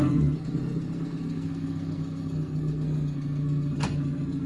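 Peugeot 106 Sport's 1.4-litre four-cylinder petrol engine at low revs as the car moves off slowly: a brief lift in revs at the start, then a steady engine note. A single short click comes about four seconds in.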